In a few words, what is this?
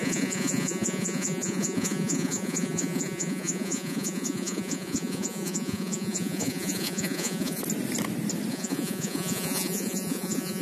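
insect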